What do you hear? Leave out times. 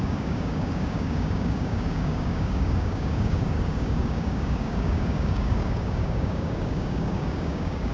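Steady rush of a mountain creek's water tumbling over stones.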